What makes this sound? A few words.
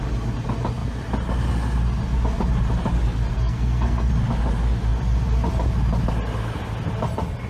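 train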